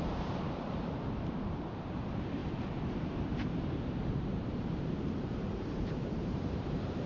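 Wind noise on the microphone, a steady low rush, over the wash of ocean surf breaking on a sandy beach.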